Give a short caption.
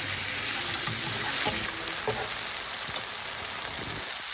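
Haddock fillets frying in oil in a nonstick pan.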